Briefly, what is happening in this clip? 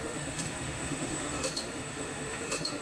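Small vintage metal lathe running.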